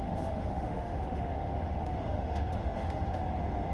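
Steady low rumble and hiss of a car running, heard inside the cabin, with a few faint light ticks.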